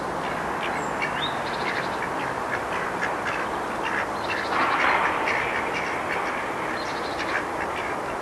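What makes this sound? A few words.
duck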